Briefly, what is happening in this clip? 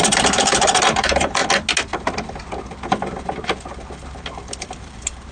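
17mm ratchet spanner clicking in rapid runs as bolts are wound into a steel bracket on a chassis crossmember.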